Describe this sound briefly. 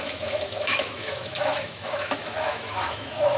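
Sliced onions sizzling as they fry in an aluminium pot, stirred with a metal spatula that scrapes and clinks against the pot.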